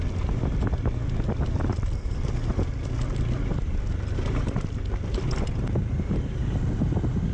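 Motorcycle riding over a rough off-road track, its engine running steadily under wind buffeting on the microphone, with scattered knocks from the bumpy ground.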